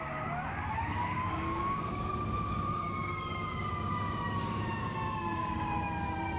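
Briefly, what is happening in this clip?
Fire engine siren wailing, heard from inside the cab, several siren tones rising and falling in slow overlapping sweeps.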